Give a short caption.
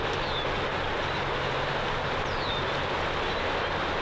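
Steady rushing of a river flowing, with a few faint, high bird chirps and short trills over it.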